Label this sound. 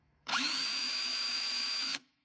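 cordless drill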